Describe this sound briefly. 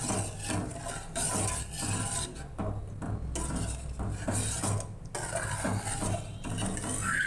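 A steel ladle stirring simmering milk kheer in a stainless-steel saucepan, scraping and clinking against the pan's sides and bottom in uneven strokes.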